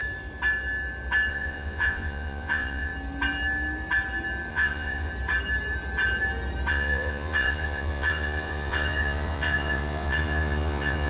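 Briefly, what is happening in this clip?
Amtrak diesel passenger train departing.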